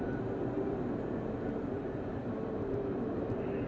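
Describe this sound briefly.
Steady engine and tyre-and-road noise heard inside a car's cabin at freeway speed.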